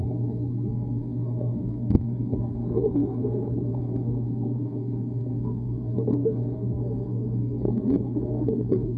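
Muffled underwater pool ambience recorded below the surface: a steady low hum under a dull wash of water noise, with a few faint clicks and knocks, one about one and a half seconds in and several near the end.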